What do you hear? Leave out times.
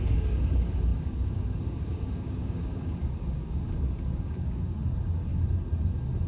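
Steady low rumble of a road vehicle being driven.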